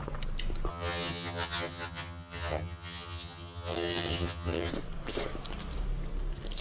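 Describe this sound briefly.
Close-miked biting and chewing of whole raw soy-sauce-marinated shrimp: the shells crunch in many sharp clicks, with a few longer wet bursts now and then.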